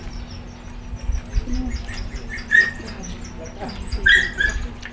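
Small birds chirping in the background, with two louder short squeaks about three and four seconds in.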